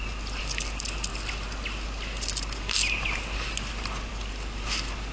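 Light rustling and scattered ticks from a nylon cast net and gear being handled on a stony bank, with one sharper click about two and a half seconds in, over a steady faint hiss.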